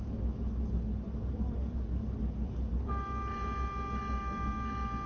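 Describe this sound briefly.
Stadler GTW diesel light rail train running along the track with a steady low rumble, heard from inside the car.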